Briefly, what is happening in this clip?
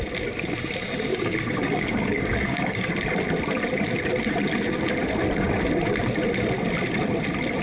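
Muffled underwater noise picked up through a camera's waterproof housing: the rush and gurgle of a scuba diver's regulator breathing and exhaust bubbles, swelling and fading in slow waves, with fine crackle above it and a couple of sharp clicks.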